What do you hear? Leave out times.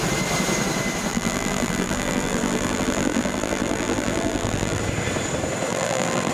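CH-47 Chinook tandem-rotor helicopter flying low overhead, its two rotors making a fast, steady chopping beat with a steady high whine above it.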